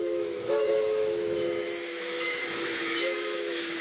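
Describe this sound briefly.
Steam locomotive 4501 passing with a string of passenger cars.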